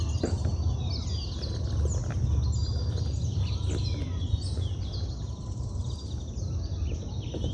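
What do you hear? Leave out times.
Many birds chirping and calling, overlapping, over a steady low rumble.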